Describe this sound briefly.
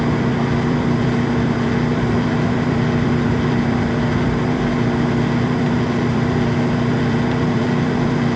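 Microwave oven running with a steady hum, heating a pumpkin jack-o'-lantern.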